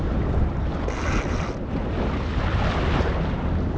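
Wind buffeting the microphone over the sound of open-sea water washing around a fishing boat, with a short high buzz about a second in.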